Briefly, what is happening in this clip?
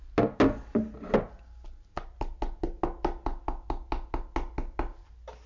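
A black plastic takeout container is knocked and tapped while held upside down over a glass dish of rice, to get the last of the thick palm butter out.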